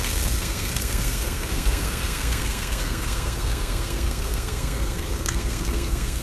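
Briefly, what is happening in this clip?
Rice pathiri deep-frying in hot sunflower oil in a kadai: a steady sizzle and crackle of bubbling oil as the slotted spoon presses the bread down so it puffs.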